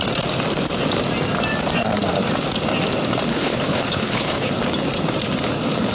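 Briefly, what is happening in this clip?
Small gas camping stove burning under a frying pan, with eggs frying in oil: a steady hiss with a fine crackling sizzle.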